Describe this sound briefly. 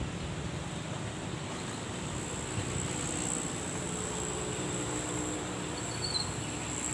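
A high, steady insect buzz over a low outdoor rumble.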